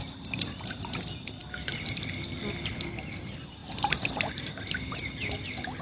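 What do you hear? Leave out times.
Water trickling and dripping: a dense, irregular patter of small drips and splashes.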